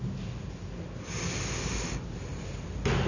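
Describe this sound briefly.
A person breathing out hard through the nose.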